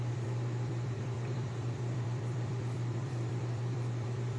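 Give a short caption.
Steady low hum with an even hiss of moving air from a running fan unit, unchanging throughout.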